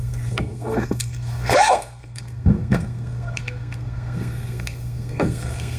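Scattered metallic clicks and knocks of hand tools working on the engine's belt tensioner, with a short whir of a cordless power tool that rises and falls about one and a half seconds in.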